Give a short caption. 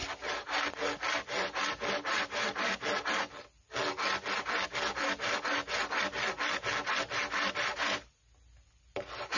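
Hand saw with a wooden handle cutting through a green bamboo culm: quick rhythmic rasping strokes in three runs with two short pauses.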